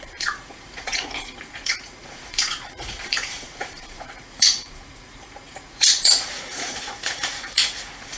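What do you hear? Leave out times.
Close-miked eating sounds of a person chewing fried chicken wings, with wet lip smacks and scattered sharp mouth clicks.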